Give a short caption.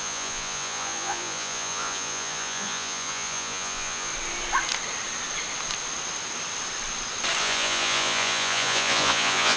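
Rainforest ambience.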